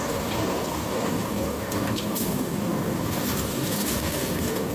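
Pot of boiling water with soaked rice being tipped in from a plastic colander: steady bubbling and splashing, with denser splashes from about three to four seconds in as most of the rice slides in.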